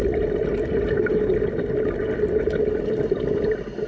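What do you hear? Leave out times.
Heard underwater.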